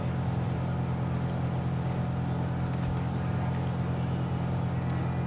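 A nearby engine running steadily at a constant low pitch, a continuous drone with no change in speed.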